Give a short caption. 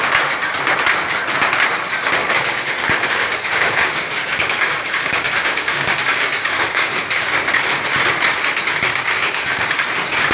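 Power looms running at full speed: a loud, fast, steady mechanical clatter of the weaving strokes, repeating evenly without pause.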